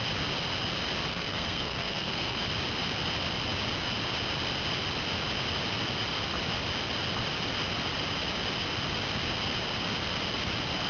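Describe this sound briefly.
Kawasaki ZR-7S motorcycle at cruising speed: a loud, steady rush of wind and road noise on a low-mounted camera, with a constant high-pitched whine.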